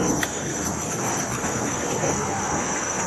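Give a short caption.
Steady high-pitched insect chirring over even outdoor background noise.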